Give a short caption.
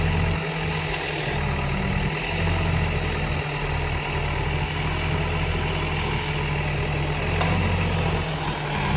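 Escorts Digmax backhoe loader's diesel engine running, its note and load shifting as the loader arm and bucket work the soil.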